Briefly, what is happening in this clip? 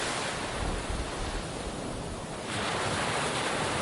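Sea waves breaking and washing on a rocky shore, surging and falling away several times, with wind buffeting the microphone.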